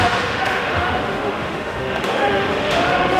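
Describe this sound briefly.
Indoor ball hockey rink sounds: muffled voices of players and spectators echoing in the arena, with a few sharp knocks of the ball and sticks on the sport-court floor.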